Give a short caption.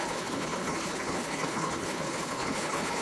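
Nitinol memory-wire spring heat engine running in its tank of iced and hot water, its spinning spring and pulleys spraying and splashing water about in a steady patter.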